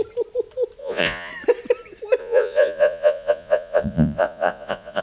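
Men laughing hard after a joke: a long run of rapid, rhythmic 'ha-ha' pulses, with a sharp louder outburst a little over half a second in.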